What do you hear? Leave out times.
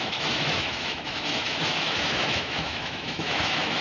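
Plastic wrapping crinkling and rustling as it is pulled off and shaken away from a memory foam mattress.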